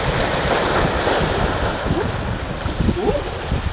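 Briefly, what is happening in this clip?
Sea waves washing against the shoreline rocks, with wind buffeting the microphone in uneven gusts.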